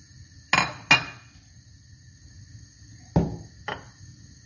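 Kitchenware clinking and knocking against a cooking pot: two sharp clinks close together about half a second in, then a heavier knock about three seconds in and a lighter one half a second later.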